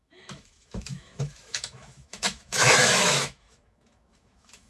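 Brown packing tape ripped off the roll with a loud screech lasting about a second, about two and a half seconds in. Before it come light taps and rustles of hands on the cardboard box.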